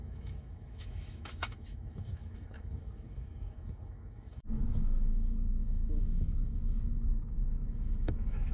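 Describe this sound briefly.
Low rumble of a car driving slowly, heard from inside the cabin.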